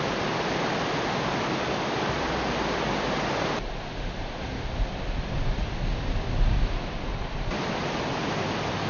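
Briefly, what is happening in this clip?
Flash-flood torrent of muddy water rushing and churning, a steady noise of fast water.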